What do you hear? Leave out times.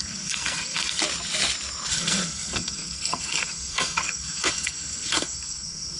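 Insects chirring in a steady high drone, with irregular sharp knocks scattered throughout, some in quick clusters.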